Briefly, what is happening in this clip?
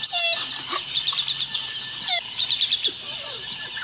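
Many wild birds calling at once.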